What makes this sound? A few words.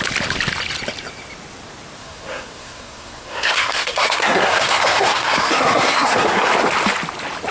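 dog splashing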